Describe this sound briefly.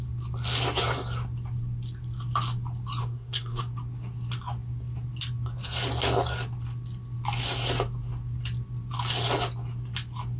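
A person biting into and chewing ripe watermelon flesh off the rind, close to the microphone: five or so louder bites at uneven intervals, with small mouth clicks and smacks between them. A steady low hum sits underneath.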